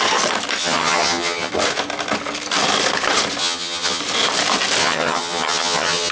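Foam packing peanuts rustling and squeaking and a clear plastic clamshell package crackling as hands dig it out of a cardboard box, a dense, irregular crackle.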